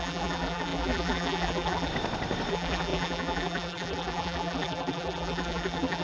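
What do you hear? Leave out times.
Boeing CH-47F Chinook helicopter running steadily, its twin Honeywell T55-GA-714A turboshafts giving a few steady high whining tones over a dense, unchanging mass of engine and rotor noise.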